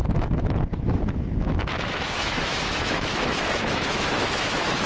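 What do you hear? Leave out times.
Strong wind blowing across the microphone on an exposed mountain ridge.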